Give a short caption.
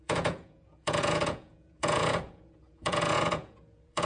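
A new ball bearing being pressed onto the steel commutator shaft of a Singer PA 10-8 sewing-machine motor with a pipe clamp, creaking loudly and sounding terrible.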